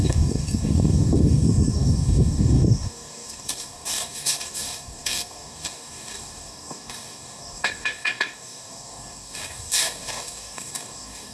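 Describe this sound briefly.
Insects buzzing steadily throughout, with scattered sharp clinks and taps of hard objects.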